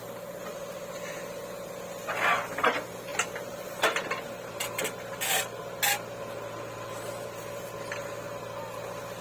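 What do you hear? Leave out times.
JCB 3DX backhoe loader's diesel engine running steadily as the backhoe digs, with clusters of sharp clanks and knocks from the bucket and arm linkage several times.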